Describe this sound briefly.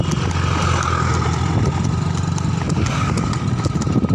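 Engine of a moving motor vehicle running steadily at road speed, about 30 km/h.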